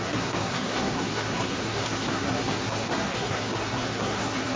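Bristle paintbrush lightly dabbing oil paint onto a canvas: faint, irregular ticks several times a second, over a low steady hum.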